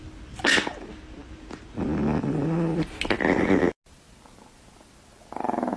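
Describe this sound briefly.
Small chihuahuas growling in short bouts while mouthing a person's hand.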